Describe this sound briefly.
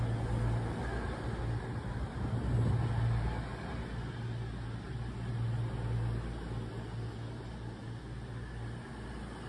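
CrossCountry diesel train running alongside the platform, its engines giving a steady low drone that swells and eases.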